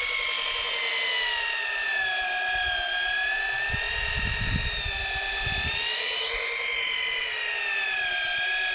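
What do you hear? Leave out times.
Electric fishing reel winding in a hooked fish from depth: a steady motor whine that wavers and sags in pitch as the load on the line changes.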